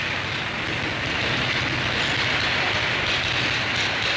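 Machine-shop noise from a machine tool facing off a Rolls-Royce Merlin aero-engine crankcase, with metal cuttings showering off the work. It is a steady low hum under an even hissing rush.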